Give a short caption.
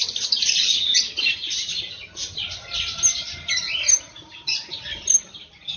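Red avadavats (strawberry finches) chirping and twittering: quick runs of high-pitched chirps, with a couple of short lulls.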